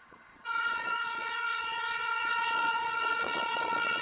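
Diesel locomotive's air horn sounding one long, steady blast at a single pitch. It starts about a second in and cuts off near the end.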